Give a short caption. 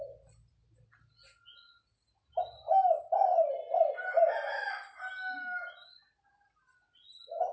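Spotted dove cooing in bouts of rhythmic, repeated coos.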